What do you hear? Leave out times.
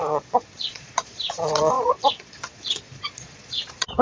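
Laying hens clucking in short calls while pecking chopped garlic from a pan, their beaks making many quick sharp taps.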